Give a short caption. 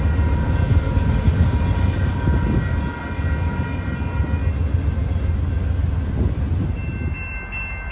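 Diesel freight locomotive passing close by with a heavy low rumble while its horn sounds a steady chord.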